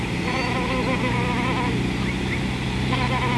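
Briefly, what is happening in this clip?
Insects buzzing close by.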